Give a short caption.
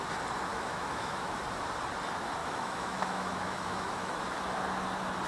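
Steady hiss of road traffic.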